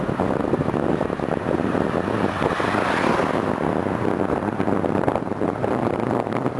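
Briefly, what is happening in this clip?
Wind rushing over the microphone and tyre noise of a recumbent bicycle riding at speed on asphalt.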